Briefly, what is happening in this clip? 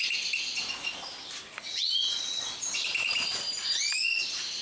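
Several caged European goldfinches of the large 'major' form singing and twittering.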